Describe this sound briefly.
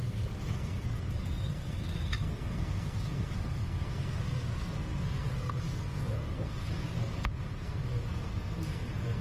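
A cleaver chopping roast duck on a round wooden chopping block.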